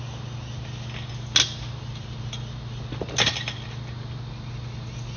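Two short, sharp knocks about two seconds apart, the second a quick double, over a steady low hum.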